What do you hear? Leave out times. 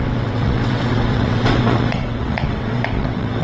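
Paring knife slicing small mushrooms on a cutting board.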